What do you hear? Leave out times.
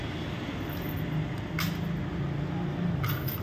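A few sharp metal clinks as the steel hand chain and fittings of a rolling shutter motor are handled, over a low steady hum.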